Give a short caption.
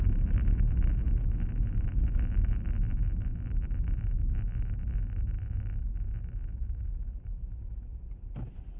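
Car engine and road noise, heard from inside a moving car.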